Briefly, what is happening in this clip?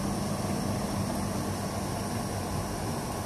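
Pork hamonado in soy sauce and pineapple juice simmering under a glass pot lid.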